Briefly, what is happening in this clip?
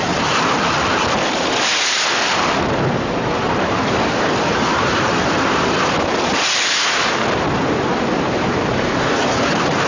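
Kalibr cruise missile launch heard up close from the firing ship.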